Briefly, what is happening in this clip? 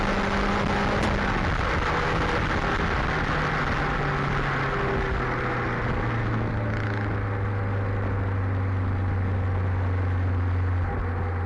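Audi S3 8L's turbocharged 1.8-litre four-cylinder (1.8T 20VT), with its catalytic converter removed, pulling through the gears.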